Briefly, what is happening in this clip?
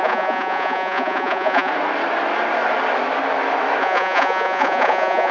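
Several 360 sprint cars' V8 engines running together on a dirt oval, a dense, steady blend of overlapping engine notes that keep rising and falling in pitch.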